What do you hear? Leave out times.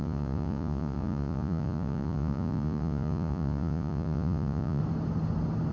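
Steady engine and airflow noise of a Boeing 777 heard from inside the cabin, a low, even drone.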